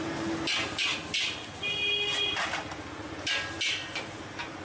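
Busy street ambience: traffic and motorbikes running steadily, with several sharp clatters and a brief high-pitched tone about two seconds in.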